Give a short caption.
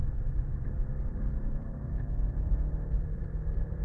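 Renault Clio 3 RS's 2.0-litre four-cylinder engine pulling hard on track, heard from inside the cabin over heavy road and wind rumble.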